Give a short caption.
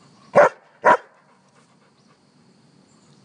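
Golden retriever barking.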